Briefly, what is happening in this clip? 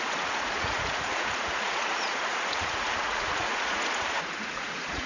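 Shallow mountain river rushing steadily over stones, with occasional low thumps.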